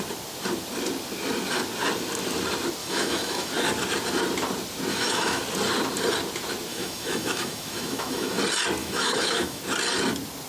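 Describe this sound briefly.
Dana 25 front differential turned slowly by hand at the hub: the ring gear and spider gears scraping and grinding as they rotate.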